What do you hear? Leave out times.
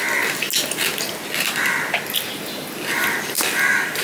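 Close-up eating sounds of a man eating fried hilsa fish with rice by hand: wet chewing with irregular lip-smacking clicks as he picks the fish off its bones.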